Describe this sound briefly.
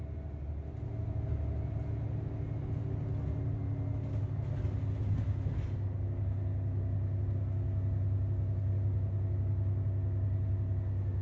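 Alexander Dennis Enviro400 MMC double-decker bus heard from inside the lower deck while driving: the engine and drivetrain run with a steady low drone and several held tones over road noise.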